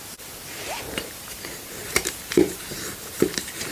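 A few short, sharp wooden taps and knocks from a whittled chopstick being handled over a wooden block, the loudest about two and a half seconds in, with faint handling noise between them.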